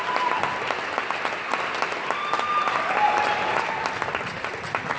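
Audience applauding, dense clapping with a few voices calling out over it, the applause slowly fading toward the end.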